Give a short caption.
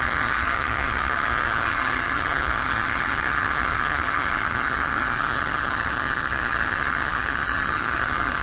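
Model train running steadily along the layout track, heard from a camera riding on it: a continuous, even motor and wheel noise with a steady whine in it.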